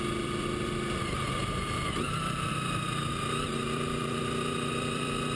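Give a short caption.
Motorcycle engine running while riding, heard from on the bike, over a steady rush of wind and road noise.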